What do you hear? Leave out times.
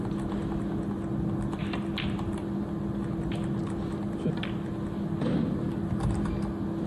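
Computer keyboard typing: scattered light key clicks.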